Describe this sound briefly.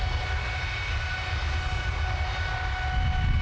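GE90-115B high-bypass turbofan running at full power on a test stand during a triple-redline run, with fan speed, core speed and exhaust temperature at their limits. A steady low rumble with several steady whining tones above it, holding constant.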